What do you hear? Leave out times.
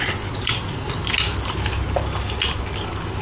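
Close-up eating sounds: biting into and chewing fried chicken pakora, a steady run of short wet mouth clicks and crunches.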